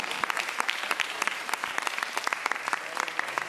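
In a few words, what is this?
audience applause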